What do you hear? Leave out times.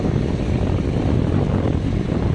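Motorbike engine running as the bike rides along a lane.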